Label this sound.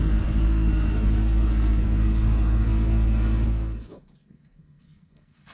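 boat engine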